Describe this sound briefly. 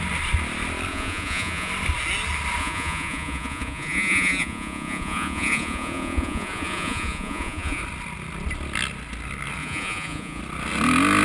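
Motocross dirt bike engine revving up and down over and over through the gears, heard from the rider's helmet camera over a rushing noise.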